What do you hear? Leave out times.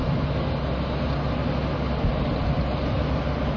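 XCMG XE210 crawler excavator's diesel engine running steadily.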